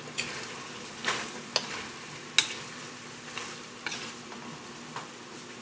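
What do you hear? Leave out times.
Chicken adobo sizzling in its sauce in a metal wok over a gas flame while a metal spoon stirs it, with a scattering of sharp scrapes and clinks of the spoon against the pan.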